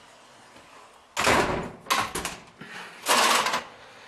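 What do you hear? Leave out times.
A stairwell door being opened and swinging shut.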